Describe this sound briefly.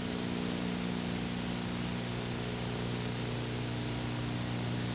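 Steady low hum under an even hiss, with no change and no other events.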